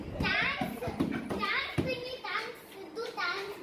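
Several children talking and exclaiming excitedly over one another, with one short sharp tap about halfway through.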